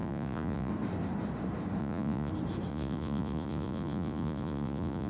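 Wax crayon rubbing across drawing paper in quick, even back-and-forth strokes, colouring in an area.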